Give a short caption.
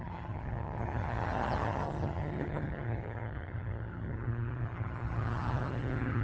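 Street traffic: vehicle engines running close by.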